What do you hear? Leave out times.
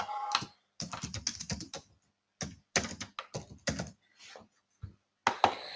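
Computer keyboard typing.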